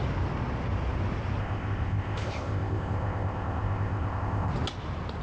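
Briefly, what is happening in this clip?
Skateboard sounds: the wheels rolling on concrete in a steady rumble, broken by sharp clacks of the board hitting the ground.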